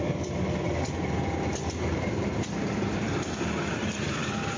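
CC 201 (GE U18C) diesel-electric locomotive running light past at close range: a loud, steady diesel drone, with a few sharp clicks of the wheels over rail joints.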